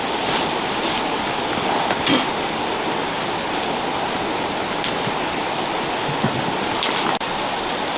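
Steady rushing of a river flowing over stones, with a few short clicks and knocks, the most prominent about two and a half seconds in.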